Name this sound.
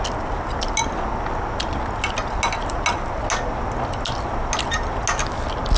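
utensil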